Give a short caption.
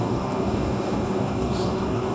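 Steady low outdoor rumble.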